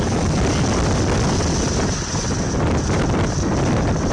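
Tornado wind buffeting a phone microphone: a loud, steady rushing noise. A single falling tone sounds near the end.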